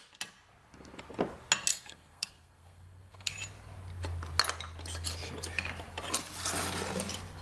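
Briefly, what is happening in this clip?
Small metal parts and hand tools clinking and knocking irregularly against a cast-iron bearing base and wooden bench as clamps and washers are taken off a freshly poured babbitt main bearing.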